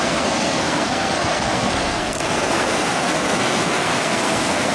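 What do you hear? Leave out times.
Steady roar of ocean surf breaking on a beach and around sea stacks below, heard as an even rushing noise.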